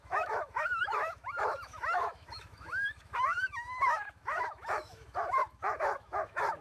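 A team of harnessed sled dogs barking and yipping over one another, about two barks a second, with a few longer rising whines about halfway through: hitched dogs eager to run.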